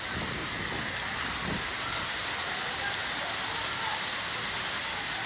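Steady rush of water from waterfalls pouring off rockwork into a lazy river, with faint voices in the background.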